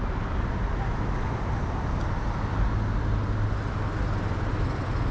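Steady city street traffic noise: a constant low rumble of passing vehicles with no single event standing out.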